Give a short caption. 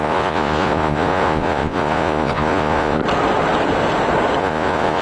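Metro station escalator-hall ambience: a steady rushing noise.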